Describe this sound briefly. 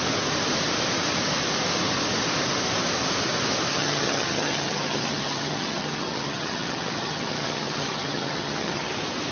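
Steady rush of water pouring over a concrete dam spillway and churning in the river below.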